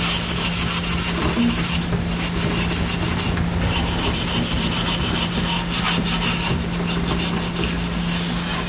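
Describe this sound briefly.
Steel wool wet with paint stripper scrubbed back and forth over a wooden molding plane, faint repeated rubbing strokes that strip old finish and grime off the wood.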